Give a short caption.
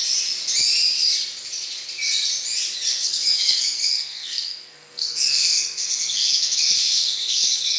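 A colony of finches and Java sparrows chirping and calling all at once in an aviary: a dense, continuous high chatter.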